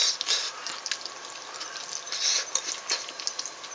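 A person eating mapo tofu: a few short hissing mouth sounds, the first at the start, and scattered faint clicks.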